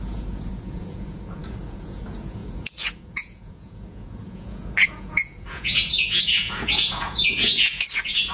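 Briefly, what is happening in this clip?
Fischer's lovebirds chirping in quick runs of sharp high calls.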